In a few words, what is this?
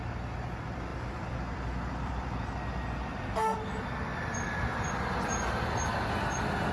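semi truck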